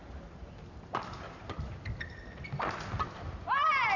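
Badminton rally: three sharp racket strikes on the shuttlecock, about a second in, near the middle and near three seconds, with short shoe squeaks on the court floor. Near the end a loud shout rings out, and crowd noise swells as the rally ends.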